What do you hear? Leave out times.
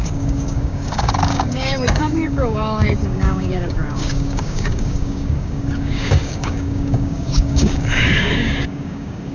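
A boat motor running with a steady hum over a low rumble.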